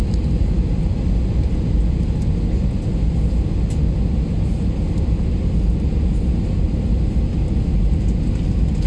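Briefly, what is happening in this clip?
Airliner cabin noise heard from inside the cabin: a steady low rumble of engines and airflow, with a faint steady hum above it, as the plane descends on approach.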